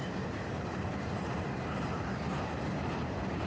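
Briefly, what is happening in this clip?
Freight cars of a mixed manifest train rolling past: a loud, steady rumble of steel wheels on rail, with rapid clicking and clattering as the wheels pass over rail joints.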